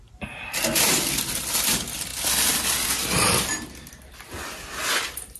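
Plastic bags crinkling and rustling as someone moves on and handles them, in several louder swells.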